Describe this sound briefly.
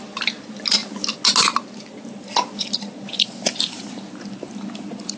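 A golden retriever cracking pistachio shells and chewing the nuts, with short sharp crunches.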